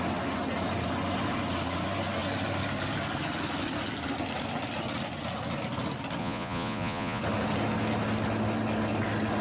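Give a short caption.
Drag car engines idling as the cars creep slowly through the pits. First comes a black Studebaker-style gasser.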